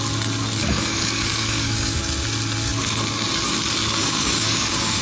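Diced tri-tip steak sizzling in a hot cast iron skillet, with a short knock of a utensil about a second in.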